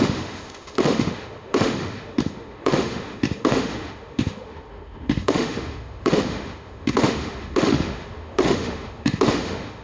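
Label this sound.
firework battery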